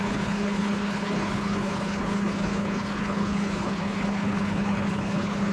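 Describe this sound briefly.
Belt-driven circular sawmill and its John Deere stationary power unit running steadily, the large saw blade spinning with a constant low hum and no cut being made.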